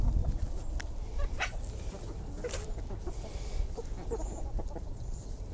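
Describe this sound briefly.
Hens clucking close by as they peck in straw.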